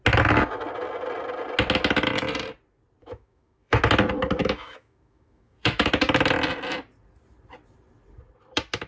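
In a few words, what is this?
coin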